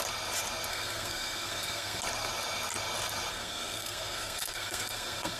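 Hot glue gun and wooden cutout being handled: a few sharp clicks and taps, the loudest about two seconds in and again near the end, over a steady low hum.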